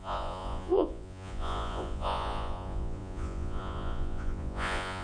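A person breathing hard after a Y-strap neck decompression pull: several heavy breaths, with a short rising voiced 'oh' about a second in.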